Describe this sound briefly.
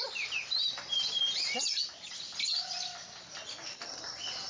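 Songbirds chirping and whistling in the tree, short high calls coming in quick clusters.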